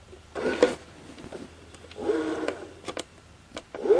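Panasonic NV-MS1 S-VHS camcorder's tape mechanism: a few mechanical clicks and a short whirr, then near the end a motor whine that rises in pitch and settles into a steady hum as the tape starts fast-forwarding.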